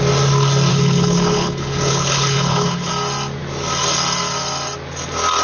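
Bowl gouge cutting into a spinning sycamore bowl blank on a wood lathe: a steady rasping hiss of shavings being peeled off, breaking off briefly about three times as the tool eases off, over the lathe's low hum.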